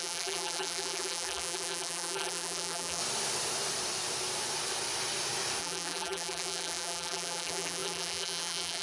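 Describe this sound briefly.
Hexacopter's six 2836 750kv brushless motors spinning 12x4.5 propellers in flight, a steady buzzing whine with pitch that wavers slightly.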